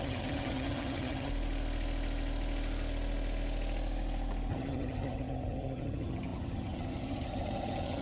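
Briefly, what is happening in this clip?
John Deere 1025R compact tractor's three-cylinder diesel running steadily at a constant speed.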